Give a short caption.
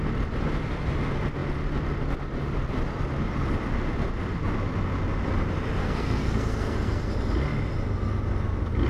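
Motorcycle under way in road traffic: engine running steadily under a dense rumble of road noise.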